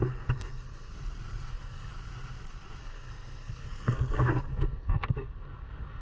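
Speedboat engine running with a steady low rumble, with two short louder bursts of noise, one at the start and one about four seconds in.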